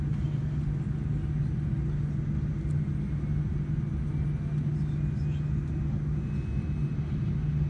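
Cabin noise of a Boeing 787-9 taxiing: a steady low rumble from the idling jet engines and the airliner rolling on the taxiway, with a faint high whine coming in about halfway through.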